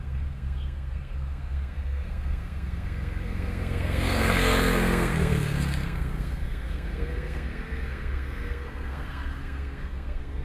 烏石港, Toucheng Township - Marina
In the nearby marina, Traffic Sound, Birdsong, Hot weather